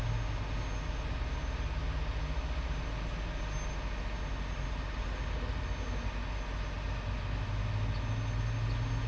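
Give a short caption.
Heavy diesel truck engine idling steadily, a deep even rumble.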